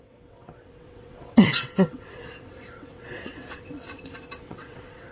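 Granulated sugar poured from a glass jar onto chopped rhubarb in a ceramic mixing bowl: a soft, gritty trickle, with two louder knocks about one and a half seconds in. A faint steady hum runs underneath.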